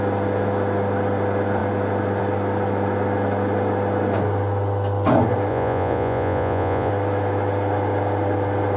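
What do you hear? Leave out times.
Rotary phase converter running with a steady, somewhat noisy electrical hum.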